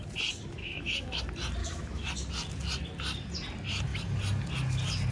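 Young shamo aseel chickens cheeping while they feed: short high calls repeated a few times a second, over a low hum that grows louder in the second half.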